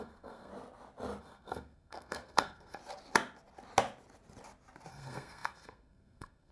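A knife blade slicing the tape seals on a cardboard retail box, heard as several scraping strokes. These are followed by a few sharp clicks and snaps of card as the box is opened, then rustling as the plastic tray is slid out.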